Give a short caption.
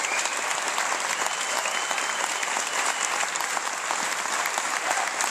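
An audience applauding steadily.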